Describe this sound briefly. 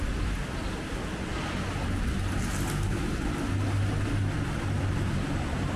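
Street traffic.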